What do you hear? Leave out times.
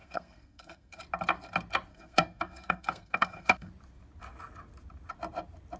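Steel button-head cap screws being set into a cast-iron machine table and turned in with a hex key.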